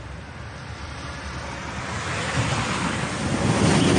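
A steady rushing noise that swells gradually louder, building like a sound-design riser.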